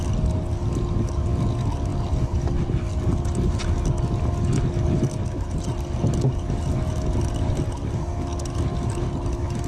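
Boat engine running steadily, a low rumble with a constant hum over it, and a brief louder knock about six seconds in.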